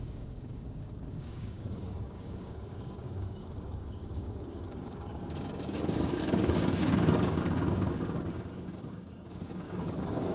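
Rotating car-wash brush swishing across the rear of an SUV, heard muffled from inside the cabin as a steady noise. It swells about six seconds in and dips briefly about nine seconds in.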